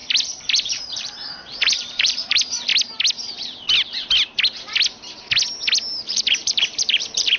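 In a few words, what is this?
prinia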